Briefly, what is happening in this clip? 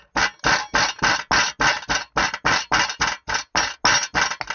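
Stone pestle pounding curry-paste ingredients in a granite mortar.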